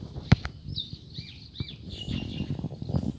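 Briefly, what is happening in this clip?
Small birds chirping in quick, repeated short calls.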